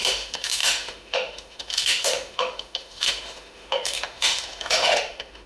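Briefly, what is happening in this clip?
Hand-turned oil filter cutter working around a used spin-on oil filter, cutting open the steel can: a quick run of metallic clicks and scrapes with a ringing edge.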